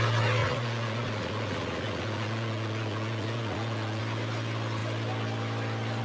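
World War II tank V12 engine in a Model A Ford coupe hot rod running at a steady speed, an even deep drone. A louder rush of noise on top of it drops away about half a second in, leaving the engine note alone.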